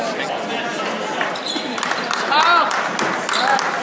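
Basketball dribbled on a hardwood gym floor, bouncing about three times a second from about halfway in, with a few short squeaks, over the chatter of a crowd in a large echoing hall.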